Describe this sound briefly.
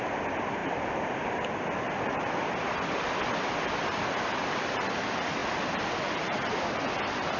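Small mountain creek rushing over rocks and fallen logs.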